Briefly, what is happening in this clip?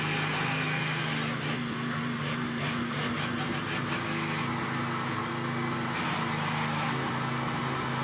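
Small engine of a walk-behind tiller running steadily under load as its tines churn through soil.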